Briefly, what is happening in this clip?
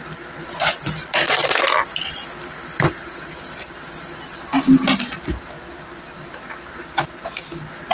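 Scissors snipping through a hard plastic bottle coin bank: a run of sharp, irregular snaps and crackles of the plastic, with a couple of longer crinkling stretches and coins clinking inside.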